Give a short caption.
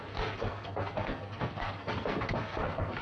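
Hoofbeats of several ridden horses on a dirt track: a dense, uneven run of hoof strikes throughout.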